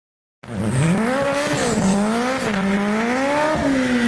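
Import drag car doing a burnout: the engine is held high and revved up and down with the tyres spinning and squealing. It starts abruptly about half a second in.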